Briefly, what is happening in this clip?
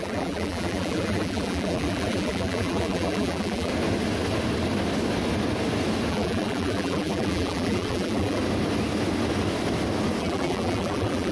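Hot-air balloon propane burner firing into the envelope, a steady roar that holds without a break.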